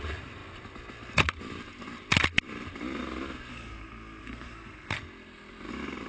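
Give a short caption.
Off-road vehicle engine on a trail, revving up and down.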